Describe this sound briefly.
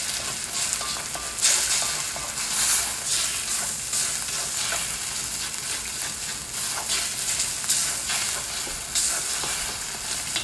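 Beaten egg sizzling in hot oil in a cast iron wok as it scrambles, with a spatula scraping and stirring it in repeated strokes over a steady hiss.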